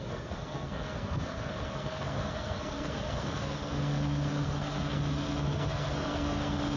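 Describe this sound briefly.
Outboard motor of a small fishing boat running at speed as the boat approaches.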